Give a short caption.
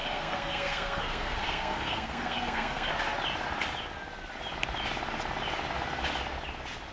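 A small bird chirping repeatedly.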